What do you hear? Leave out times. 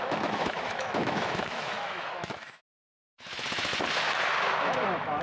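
Continuous gunfire on a busy range, many guns firing in overlapping strings of shots.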